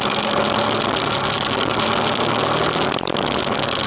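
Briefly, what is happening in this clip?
Motorcycle engine running steadily while riding, under wind rush and tyre noise on a gravel track.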